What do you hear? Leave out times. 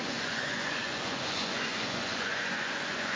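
MP 59 rubber-tyred metro train pulling out of a station at close range: a loud, steady running rumble with a wavering high squeal over it.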